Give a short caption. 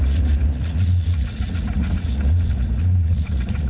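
Snowmobile running steadily at speed, heard from aboard the machine, with a constant deep rumble.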